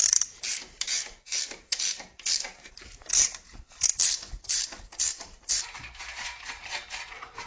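Hand ratchet wrench clicking in short, repeated strokes, about two a second, as a nut is turned at the turbocharger. The strokes become softer and less regular for the last few seconds.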